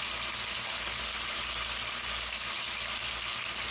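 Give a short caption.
Chicken pieces sizzling steadily in hot fat as they brown in an aluminum pot, while a fork turns them.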